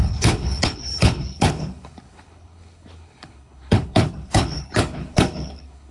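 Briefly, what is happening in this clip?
Roofing hatchet driving roofing nails through an asphalt starter shingle into the roof deck. There are three runs of quick hammer blows, each about five to seven strikes, with a short metallic ring after some blows.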